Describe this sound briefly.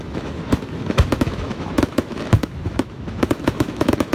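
Fireworks display.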